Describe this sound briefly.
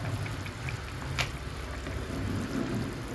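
Kitchen cooking sounds: a steady hiss over a low rumble.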